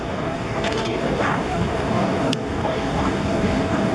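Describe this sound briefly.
Steady drone of an inflatable slide's electric air blower, carrying a constant hum.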